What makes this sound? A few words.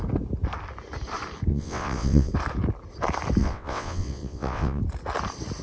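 footsteps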